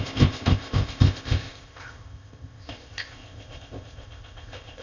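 Drywall pad saw cutting sheetrock with short, light strokes using just the tip of the blade, about four strokes a second. The sawing stops about one and a half seconds in.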